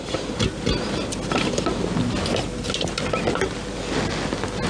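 A spatula scraping thick pudding out of a stainless-steel Thermomix mixing bowl: irregular scrapes and small knocks, a few of them sharper than the rest.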